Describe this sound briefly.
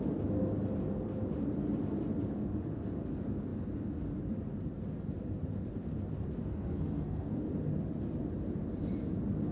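Trieste–Opicina metre-gauge tramcar running, heard from inside the passenger cabin: a continuous rumble of wheels and running gear, slowly growing louder.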